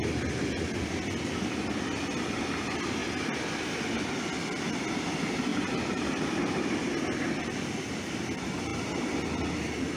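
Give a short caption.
Freight wagons (hoppers, covered vans and tank wagons) rolling past close by.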